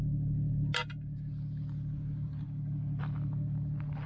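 A rusted square tin can dropped onto desert gravel, one sharp metallic clink about a second in, over a steady low rumble.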